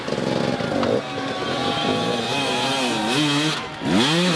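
Hard enduro dirt bike engine revving under load as it climbs over rocks, its pitch repeatedly rising and falling with the throttle, then a sharp rise in revs about four seconds in.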